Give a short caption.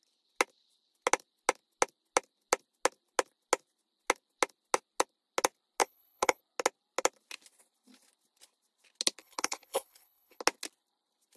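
Mallet striking a leatherworking tool such as a stitching chisel or punch: a single blow.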